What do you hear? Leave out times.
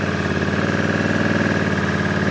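Motorcycle engine running and revving off-road up a rocky slope, its pitch rising and falling with the throttle.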